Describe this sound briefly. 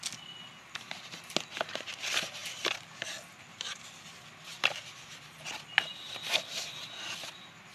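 Cardboard packaging of a trimmer box being handled: irregular clicks, taps and rustles as the cardboard insert is pulled out of the box.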